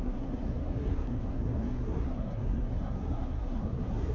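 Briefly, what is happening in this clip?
Steady engine drone and road noise inside the cab of a Renault Trucks T-range truck cruising on an open road.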